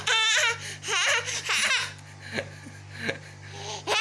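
A small boy laughing in several high-pitched bursts through the first two seconds, then again briefly near the end.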